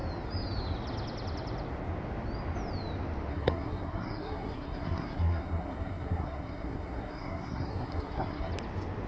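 A small songbird singing the same short phrase three times: a couple of falling whistled notes followed by a fast trill. Under it is a steady outdoor background with low wind rumble on the microphone.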